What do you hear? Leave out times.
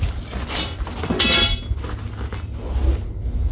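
Folding frame of a Wonderfold W4 Elite stroller wagon being pulled open by hand: a series of clicks and knocks.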